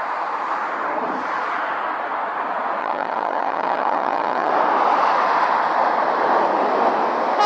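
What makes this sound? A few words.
road traffic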